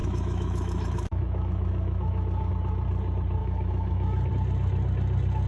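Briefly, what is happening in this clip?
Boat engine of a river pontoon ferry running steadily, a low even drone.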